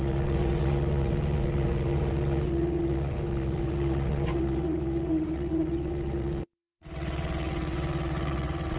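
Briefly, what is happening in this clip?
Truck's diesel engine running steadily at idle, a constant low rumble with a steady droning tone.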